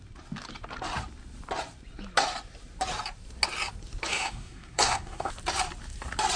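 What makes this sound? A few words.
spatula scraping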